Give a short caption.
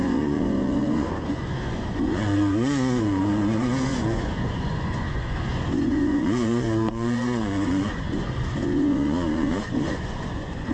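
KTM 250 EXC two-stroke enduro motorcycle engine being ridden hard, its pitch rising and falling again and again as the throttle is opened and shut, over a steady rushing noise.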